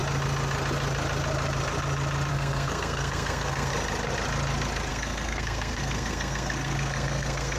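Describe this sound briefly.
Opel Astra G's 1.6-litre Z16SE eight-valve four-cylinder petrol engine idling steadily.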